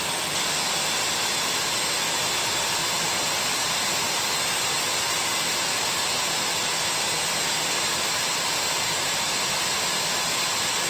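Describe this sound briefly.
Wall-mounted Milwaukee core drill running steadily under load as it cores into the wall, a constant loud whir with no change in pitch.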